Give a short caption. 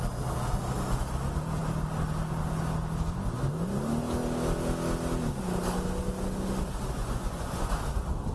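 Mercedes-Benz W204 C-Class V6 petrol engine heard from inside the cabin while driving, over steady tyre and road noise.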